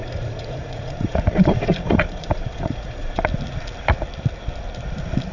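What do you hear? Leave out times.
Underwater sound picked up by a diving camera.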